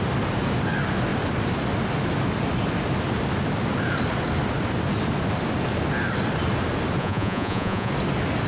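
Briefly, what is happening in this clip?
Outdoor ambience.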